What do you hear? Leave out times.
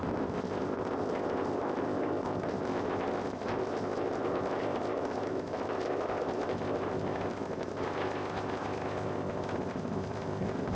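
Wind buffeting the microphone over the steady running of a small wooden boat under power.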